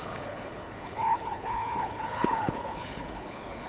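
Football stadium ambience during open play: a steady crowd murmur, with a shout carrying across the pitch from about a second in for a second and a half, and two short dull knocks near the middle.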